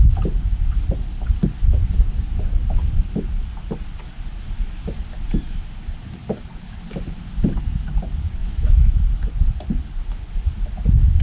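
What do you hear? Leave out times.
Wind rumbling on the microphone of a boat on open water, with small slaps of water against the hull scattered through it.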